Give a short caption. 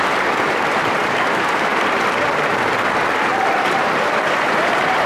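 A large concert-hall audience applauding.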